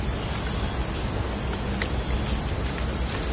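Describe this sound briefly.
Steady, high-pitched insect chorus, with a few short knocks.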